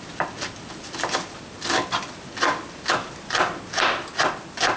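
Kitchen knife chopping fresh parsley on a plastic cutting board: sharp knocks of the blade on the board, a few scattered at first, then a steady run of about two a second from about halfway through.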